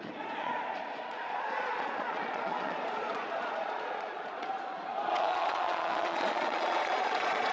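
Arena crowd noise at a roller hockey match, swelling into loud cheering about five seconds in as a goal is scored.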